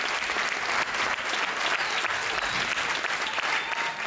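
Audience applauding steadily, a dense patter of many hands clapping, with a few faint voices mixed in.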